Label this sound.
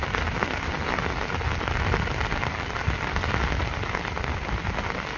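rain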